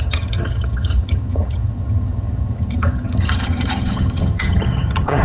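Close-miked drinking from a glass of ice water: small gulps and clicks, with ice in the glass. About five seconds in, a heavy thump as the glass is set down on the wooden board.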